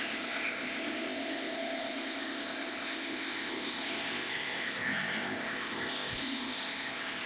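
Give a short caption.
Shark upright vacuum cleaner running steadily while it is worked across a shaggy rug: a constant motor whine.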